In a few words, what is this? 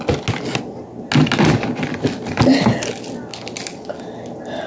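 wrapping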